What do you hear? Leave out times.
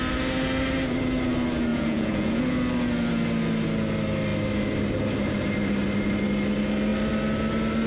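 Yamaha TZR250 1KT two-stroke parallel-twin engine, heard from on board, running hard at high revs around a race circuit. Its note rises and falls through the corners, with a few brief sharp dips in pitch at the gear changes.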